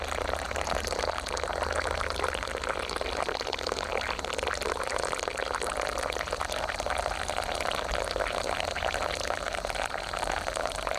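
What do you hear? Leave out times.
Water poured in a steady stream into a glass bowl of powdered tulsi-moringa tea, splashing and filling the bowl.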